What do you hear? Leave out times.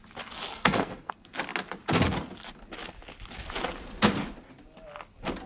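Footsteps crunching on packed snow and ice, with dull thunks as boxes are set down and handled.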